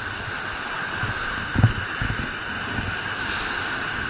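Ocean surf washing up onto a sandy beach, a steady hiss of breaking foam with low rumbles, and a single dull thump about two seconds in.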